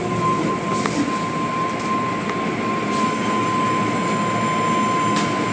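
Automatic car wash working over the car, heard from inside the cabin: a steady wash of spray and brushing noise with a thin steady whine, and a few light knocks as the brushes and cloth strips hit the body and glass.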